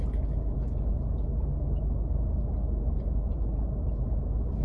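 Steady low hum inside a parked car's cabin, even in level throughout, with a few faint ticks.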